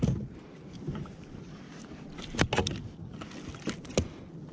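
Several sharp knocks and clicks of fishing gear and a measuring board handled against a plastic fishing kayak, over a steady hiss of wind and water.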